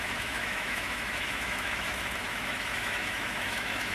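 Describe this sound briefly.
Chicken breasts frying in oil in a skillet: a steady sizzle with fine crackles.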